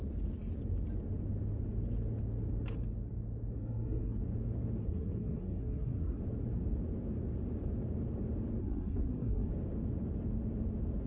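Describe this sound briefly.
Car driving at steady road speed, heard from inside the cabin: an even engine drone with tyre and road rumble.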